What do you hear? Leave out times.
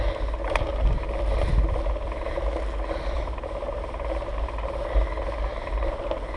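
Mountain bike riding up a steep concrete track, heard through a handlebar-mounted GoPro: a steady low rumble of the tyre rolling and the bike shaking the camera, with a faint hum and a few light clicks.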